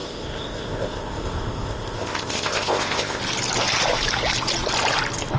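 Water splashing and trickling at the side of a fishing boat, over a low steady hum. The splashing picks up about two and a half seconds in and goes on for a few seconds.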